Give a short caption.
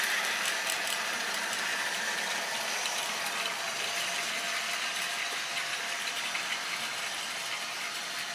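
Long train of OO-gauge model railway wagons running along the track: a steady rattling clatter of small wheels on model rail.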